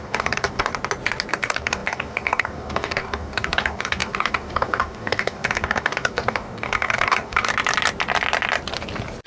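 Fast typing on a KBD8X Mark II tenkeyless mechanical keyboard fitted with HK Gaming PBT keycaps: a dense run of key clacks that cuts off abruptly near the end.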